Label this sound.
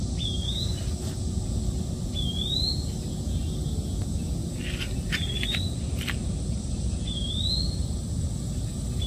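bird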